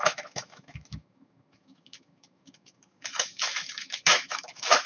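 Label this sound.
card pack wrapper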